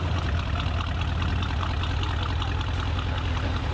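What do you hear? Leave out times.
Mercedes S63 AMG's twin-turbo V8 idling through an aftermarket HMS exhaust.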